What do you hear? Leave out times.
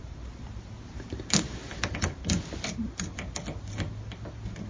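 Lock pick and tension tool working the pin stack of a Medeco Keymark SFIC core: irregular small metallic clicks and ticks, now and then a sharper click, as pins are lifted and set.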